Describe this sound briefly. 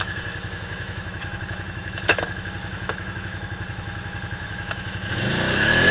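ATV engine idling steadily with a few sharp clanks.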